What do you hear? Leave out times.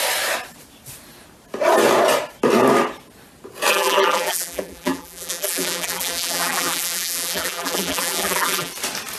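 Unpacking a flat-pack table: the cardboard box is cut and torn open and clear plastic wrap is pulled off and crinkled, with irregular rips, scrapes and rustling broken by a few sharp clicks.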